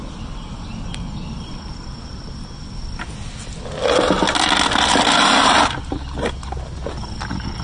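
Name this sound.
goat feeding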